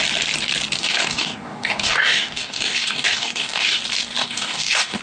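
Thin clear plastic packaging crinkling and crackling in irregular bursts as hands work at opening it.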